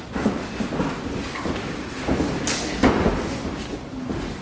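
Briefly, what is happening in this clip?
Thuds and slams of an MMA fight in a cage: strikes landing and fighters going down on the mat. There are many sharp impacts, in clusters, over continual voices.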